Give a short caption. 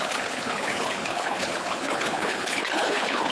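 Shallow creek water flowing and trickling over gravel and stones, a steady rush.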